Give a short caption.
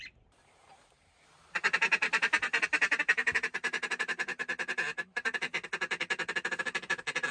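A few short whistled calls from flying ducks.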